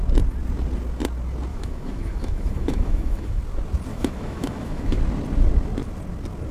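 Dry chalk being chewed with the mouth closed: sharp crunches roughly once a second over a low background rumble.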